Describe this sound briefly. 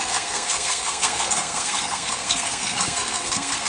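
Belt conveyor running steadily out of a basement dig-out.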